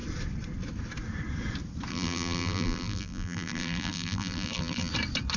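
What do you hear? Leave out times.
Light metal clinks and scraping as clutch bolts are handled and started by hand.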